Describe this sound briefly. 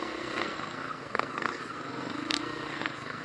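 Off-road dirt bike engines running on a trail climb, their pitch rising and falling as the throttle is worked. A few sharp clicks and knocks come through.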